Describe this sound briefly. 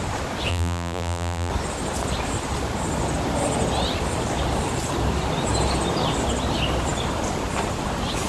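Small birds chirping now and then over a steady outdoor background.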